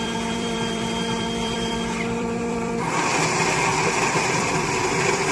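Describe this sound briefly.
Self-serve hot-drink dispensing machine running as it fills a paper cup with a frothy drink.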